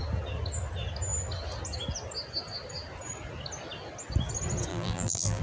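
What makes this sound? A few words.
chickadee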